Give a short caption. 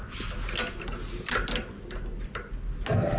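Metal grip parts of a tensile testing machine clicking and clinking as they are handled and fitted together around the specimen, in a series of short, irregular clicks.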